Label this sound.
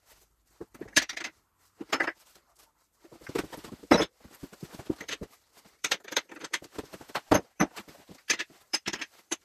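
impact wrench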